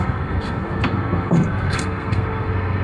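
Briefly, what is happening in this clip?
12 hp Witte headless hit-and-miss engine being turned over by hand at its flywheels: scattered sharp mechanical clicks over a low hum.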